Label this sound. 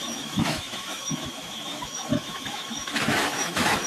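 pig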